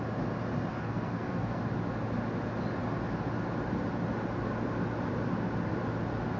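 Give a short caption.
Inside an R160 subway car while the train runs: a steady rumble of wheels on rail under a constant low hum.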